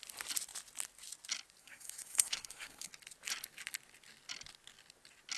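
Crisp fried spring roll pastry crackling as it is broken apart and handled, with small clicks and one sharper tick about two seconds in, as the piece is dipped into a tub of sauce.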